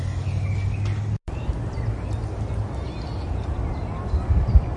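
Outdoor ambience: a steady low rumble with faint bird chirps now and then. The sound drops out briefly about a second in.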